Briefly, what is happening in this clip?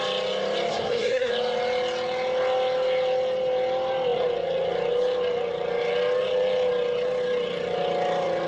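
Tank engine running hard as the tracked tank drives across a dirt arena, with the tracks rattling over the ground.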